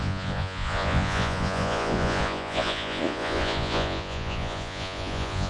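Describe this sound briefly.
Wind buffeting the microphone over the wash of the sea.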